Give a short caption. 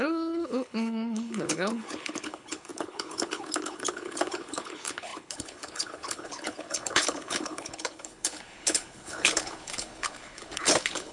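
Small die-cutting machine rolling a cutting-plate sandwich with a metal die and cardstock through its rollers.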